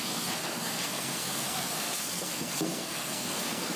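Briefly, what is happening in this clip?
Sawmill headrig working a log: a loud, continuous hissing din of the saw and its carriage machinery, with scattered knocks and clanks as the log and sawn boards move on the carriage and rollers.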